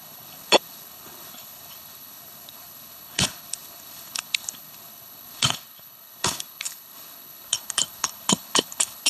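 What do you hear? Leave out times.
A hatchet chopping a small stick of wood. A few single, heavy strikes come first.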